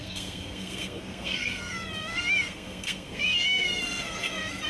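Hungry stray cats meowing up for food: three drawn-out meows, each about a second long and wavering in pitch. A single sharp click falls between the second and the first.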